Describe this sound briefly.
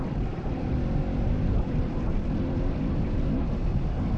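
Kawasaki KX250 dirt bike engine running while being ridden, its pitch rising and falling several times as the throttle opens and closes.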